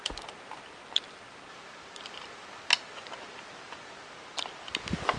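Scattered small clicks and taps from hands handling small 3D printer parts, with a denser patch of handling noise near the end.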